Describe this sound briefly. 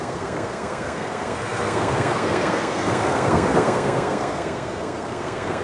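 Small waves washing in on the lagoon shore.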